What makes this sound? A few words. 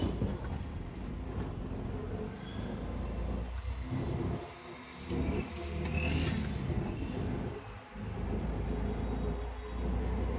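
traffic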